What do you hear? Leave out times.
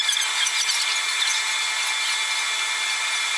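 CNC vertical milling machine running its program, its spindle and end mill cutting a white plastic block. It makes a steady mechanical whine with several constant high tones over a rushing noise.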